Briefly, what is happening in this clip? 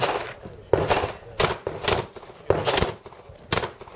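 Handgun shots fired in rapid pairs and short strings, dozens of sharp cracks with brief pauses between groups as the shooter moves between targets.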